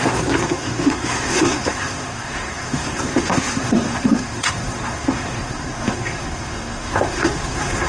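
Hands handling a silicone mask close to the microphone: scattered soft taps and sharp little clicks, irregular, with a few louder ones about one and a half, three and a half and four and a half seconds in and near the end.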